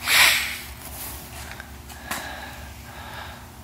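A short breathy exhale close to the microphone about half a second in, then quiet room tone with a faint click a little past two seconds.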